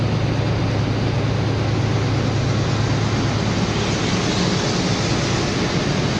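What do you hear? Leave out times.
Diesel locomotive engine running steadily, a constant low hum under an even hiss, with no change in speed.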